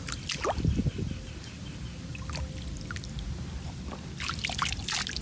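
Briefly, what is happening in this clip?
Splashing and sloshing of shallow muddy water stirred by a bare foot.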